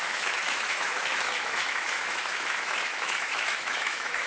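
Audience applauding: many people clapping in a dense, steady patter that eases off slightly near the end.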